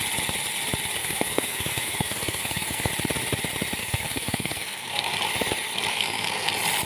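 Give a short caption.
Scattered light clicks and taps of small parts being handled.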